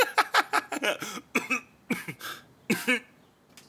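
A person's voice in a run of short, breathy bursts that are not words, then quieter for the last second or so.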